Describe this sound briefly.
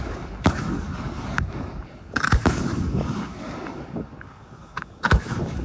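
Aerial firework shells bursting in a rapid, irregular string of sharp bangs, several close together at a time, with a few short lulls.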